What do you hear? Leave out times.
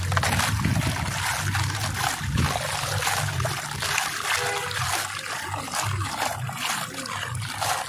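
Handfuls of dry, gritty charcoal-and-sand mix crumbled and let fall back into a plastic tub: a steady grainy pattering of falling grains full of small crackles.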